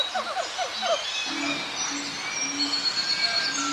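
Forest bird calls. A quick run of short falling chirps comes in the first second. After that a low hooting note repeats about twice a second, over a chorus of high whistles and chirps.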